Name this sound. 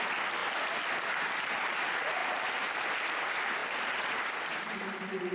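audience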